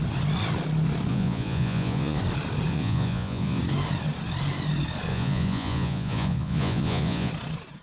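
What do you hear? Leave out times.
Electric drill boring holes through a wooden board with a spade bit, its motor running under load.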